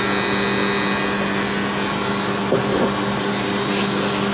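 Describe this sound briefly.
Electric tattoo machine running with a steady hum as it works ink into the skin.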